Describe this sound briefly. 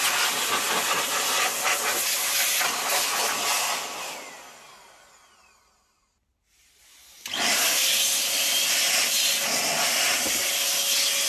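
Handheld electric air blower running, a steady rush of air with a motor whine, blowing dust out of an open receiver's chassis.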